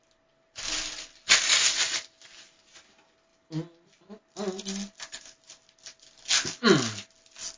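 A person coughing: a pair of coughs about half a second in, then more coughs near the end.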